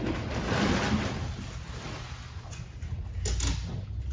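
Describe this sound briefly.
Plastic bags rustling faintly as supplies are handled and unpacked.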